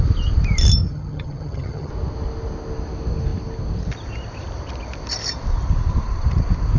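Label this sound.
bell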